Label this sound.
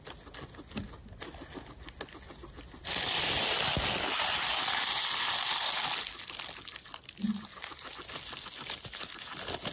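plastic bag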